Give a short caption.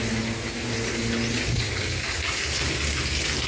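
Outdoor ambience: a steady rushing hiss with scattered crackles and clicks.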